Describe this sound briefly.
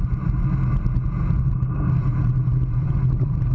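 Steady rush of wind and road rumble picked up by a GoPro mounted on a road bike's handlebars, riding at about 25 mph. A constant low drone runs under the noise, with a few faint clicks.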